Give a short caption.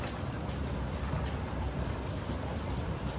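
Wirtgen W100CFi cold planer milling: the machine runs steadily while its drum grinds off the road's asphalt surface and its conveyor throws planings into a tipper truck. The noise is deep and dense.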